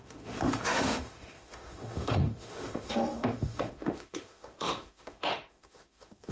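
Handling noises on a desk: scrap cardboard and a strip of fabric rustling and sliding, with irregular light knocks as a thin wooden blank and other objects are set down on the cardboard.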